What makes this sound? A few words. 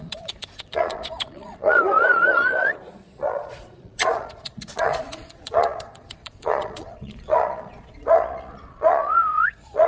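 puppy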